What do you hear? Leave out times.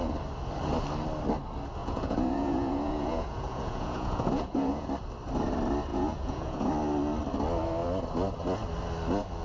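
Dirt bike engine revving up and down again and again as it rides a rough trail, with knocks and jolts mixed in.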